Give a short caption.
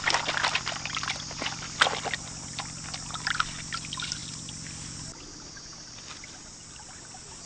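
Hands splashing and rubbing in a shallow stream while washing lemongrass.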